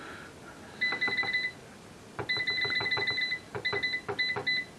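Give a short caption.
Air fryer's touch control panel beeping as temperature and cook time are set.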